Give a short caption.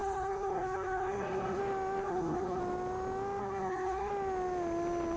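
DRQ250 Mini-D racing quadcopter's motors and propellers whining steadily as heard from its onboard camera, the pitch wavering slightly as the throttle changes.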